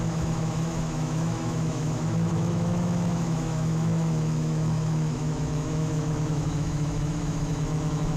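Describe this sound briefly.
Blade Chroma quadcopter's electric motors and propellers humming loudly in flight, picked up by its onboard camera. The hum is made of several steady pitches that waver slightly as the motor speeds change.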